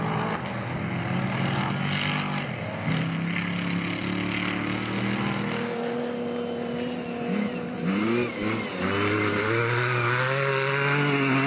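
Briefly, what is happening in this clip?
Off-road rally cars' engines revving and accelerating hard.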